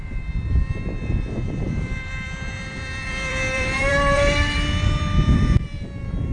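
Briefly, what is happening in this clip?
Electric motor of a scratch-built RC F-18 model jet whining as the plane flies overhead.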